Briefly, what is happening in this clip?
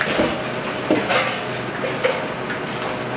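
Restaurant kitchen clatter: metal pans, trays and utensils clinking and knocking.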